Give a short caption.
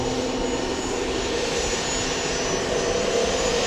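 Cessna Citation Sovereign business jet taxiing, its twin turbofan engines running at low power with a steady whine and several held tones over a broad rush.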